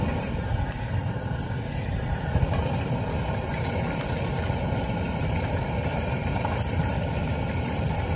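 Steady rushing roar of a portable gas camping stove burner running at full flame under a wok of heating oil, with a faint sizzle.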